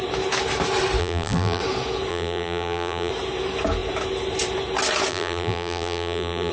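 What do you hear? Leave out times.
Plastic UV-light housing knocking against a sheet-metal HVAC duct as it is held and pressed into position: a few sharp knocks.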